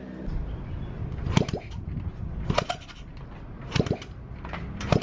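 Sharp metallic clicks, five in all and about a second apart, from hands working at the cylinder head of a Honda C50 engine on its stand, over a low steady background.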